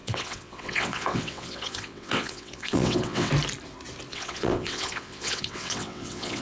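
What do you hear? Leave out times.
Metal spoon folding a creamy dressing through chopped fruit in a bowl: wet squelching, broken by sharp clicks and knocks of the spoon against the bowl.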